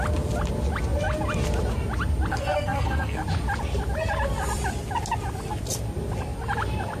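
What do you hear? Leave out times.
Guinea pigs moving about close to the microphone.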